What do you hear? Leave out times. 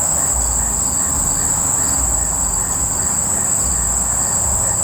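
Steady high-pitched drone of insects with short chirping bird calls over low wind rumble on the microphone.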